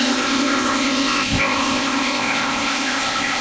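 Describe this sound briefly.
Diatone Reptile 500 quadcopter hovering, its four T-Motor MT2216 900kv brushless motors spinning 10x5 Graupner propellers with a steady buzzing whine of several close tones that waver slightly.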